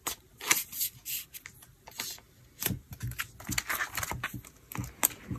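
Plastic binder pocket pages rustling and crinkling as photocards are handled and slid into them, in short scattered rustles with light taps.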